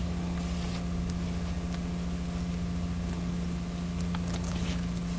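Steady low electrical hum, with faint brief rustles and scrapes of hands pressing and smoothing paper on a craft mat, about a third of half a second in and again around four and a half seconds in.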